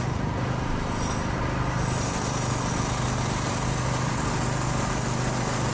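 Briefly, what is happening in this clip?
City street road works: a steady low engine hum under a constant wash of traffic noise.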